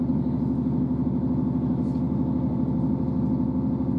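Inside the passenger saloon of a Great Western Railway Class 158 diesel multiple unit running at speed: a steady diesel engine drone over the train's running rumble.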